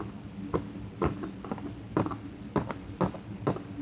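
A string of sharp, uneven clicks, about two or three a second, heard as something out in the dark getting closer.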